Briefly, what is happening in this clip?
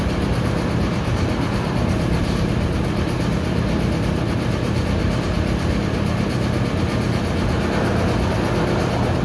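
Steady low machine hum, running evenly throughout with a constant low drone.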